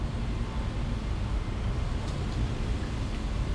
Berlin Bürknerstr., backyard window - storm approaching
autumn morning, a storm is approaching, unusual sounds in the backyard, unquiet air
(Sony PCM D50, Primo EM172)